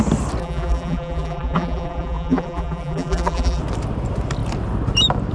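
A few light, irregular knocks and taps over a steady low rumble, with one brief high chirp near the end.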